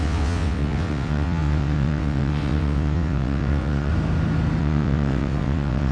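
A steady, loud mechanical drone with a low, even hum, like an engine or machine running continuously under a noisy background wash.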